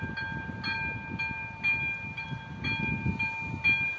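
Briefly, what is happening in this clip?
Level-crossing warning bell ringing in a steady, evenly repeating pattern.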